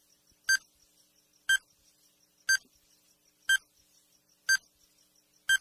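Countdown timer beeping, one short high-pitched beep each second, six times, with a faint quick ticking underneath.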